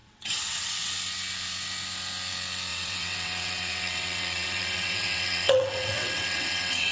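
Electric vacuum pump switched on about half a second in, then running steadily with a hum and a hiss as it pumps the air out of a bell jar. A single sharp knock about six seconds in.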